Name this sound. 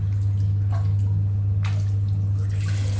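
tap water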